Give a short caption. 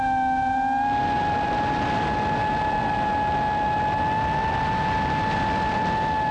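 Motors and propellers of an iFlight Titan XL long-range FPV quadcopter whining at a near-steady pitch in flight.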